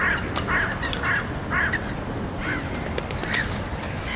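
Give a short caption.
Birds calling.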